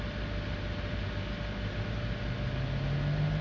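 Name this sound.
machine hum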